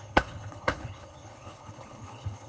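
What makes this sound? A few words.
knocks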